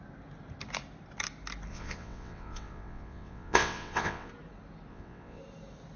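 A string of sharp plastic clicks and taps from hands handling a laptop's battery and case parts, ending with a louder double knock about three and a half seconds in.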